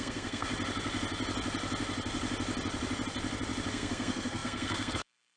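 Kawasaki KLE400 parallel-twin engine idling with a steady, even beat, cutting off suddenly near the end.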